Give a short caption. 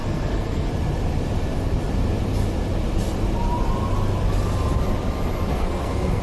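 Inside an MTR SP1900 (IKK) metro car standing at the platform, with a steady low rumble.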